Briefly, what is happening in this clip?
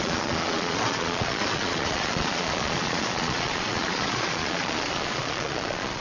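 Shallow mountain stream rushing over rocks: a steady, even rush of water that starts and stops abruptly.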